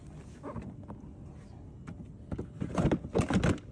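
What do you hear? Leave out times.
Handling knocks and rattles on a plastic ride-on toy car as the seat is set in place: a few light knocks.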